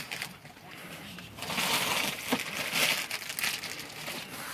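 Packing material crinkling and rustling as it is handled and pulled from a cardboard box, starting about a second in and going on in irregular bursts.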